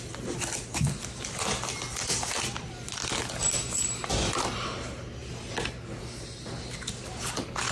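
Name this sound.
booster pack wrapper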